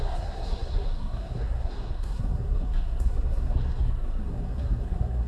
Frappant. Parkdeck 1. Stockwerk. 31.10.2009 - Große Bergstraße/Möbelhaus Moorfleet
Parkhaus Frappant 1.Stock 9
Hamburg, Germany